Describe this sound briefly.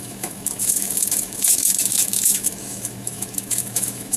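Close-up eating sounds: chewing and crunching crispy fried tilapia, with fingers picking at the fish, giving irregular clusters of sharp little crackles. A low steady hum runs underneath.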